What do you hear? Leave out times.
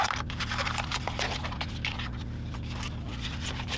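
Paper packaging being handled.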